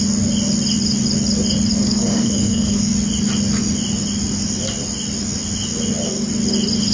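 Crickets chirping in a quiet night ambience: short chirps repeat a few times a second over a thin, steady high trill. A steady low hum runs underneath.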